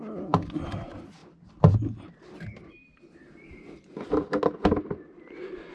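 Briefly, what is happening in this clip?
Corrugated rubber air-intake hose being handled and worked into place in a car's engine bay: rubbing and scraping with a series of sharp knocks and clicks from the hose and nearby plastic parts.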